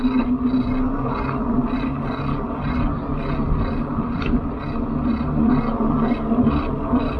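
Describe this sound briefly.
Electric bike riding on a paved path: the steady hum of its motor with tyre and frame noise, and a fast, even ticking.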